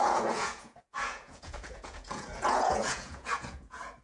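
Dog barking loudly: a first outburst, a short break about a second in, then a longer run of barks, loudest near the end.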